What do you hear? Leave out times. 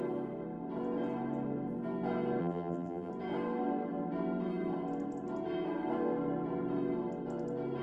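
Full peal of four 1922 cast-steel church bells, tuned B, D, E and F sharp, swinging together with overlapping strokes and a dense ringing hum. The tuning is unfavourable, with the low B bell standing out clearly, and the D bell's clapper has long struck mostly on one side only.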